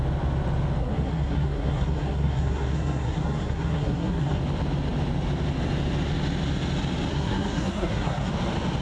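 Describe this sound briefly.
Steady low hum of a Volkswagen's engine running at slow, near-idle speed, heard from inside the car.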